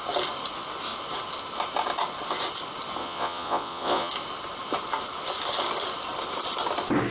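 Soft rustle of grated carrot being dropped by hand into half-litre glass jars, with scattered small clicks throughout.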